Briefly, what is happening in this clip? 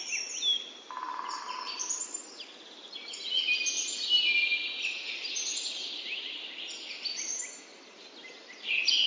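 Birdsong ambience: many small birds chirping and trilling in rapid, overlapping phrases.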